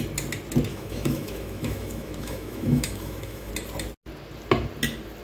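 A wooden stick stirring thick rice-flour and jaggery-syrup dough in a stainless steel bowl, with scattered light knocks and clicks against the bowl. The sound cuts out for an instant about four seconds in.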